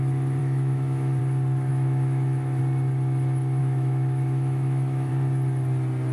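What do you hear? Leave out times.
Boat's outboard motor running steadily under way.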